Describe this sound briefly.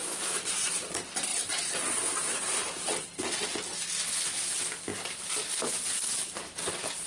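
Cardboard box and paper packaging handled and opened by hand: continuous irregular rustling and crinkling with sharp crackles.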